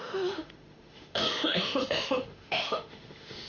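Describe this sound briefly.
A person coughing in three short bouts.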